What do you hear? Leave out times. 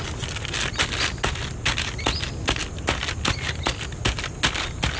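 A plastic bag crinkling and rustling as food in it is crushed by hand on a rock.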